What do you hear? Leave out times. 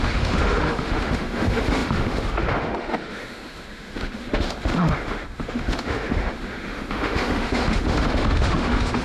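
Mountain bike ridden down a rough freeride trail: steady rushing tyre and wind noise with constant clattering and rattling from the bike over roots and rocks.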